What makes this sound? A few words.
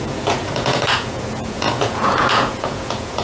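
computer clicks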